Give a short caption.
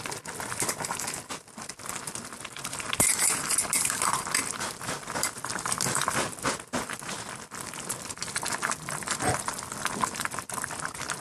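Pork sinigang soup simmering in a stainless steel pot, a steady bubbling hiss, while a metal ladle stirs it and clinks against the pot now and then.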